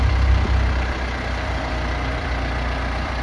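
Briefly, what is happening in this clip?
Compact farm tractor's engine running steadily while its forks hold a pallet of solar panels up at roof height, with a few short knocks and clunks.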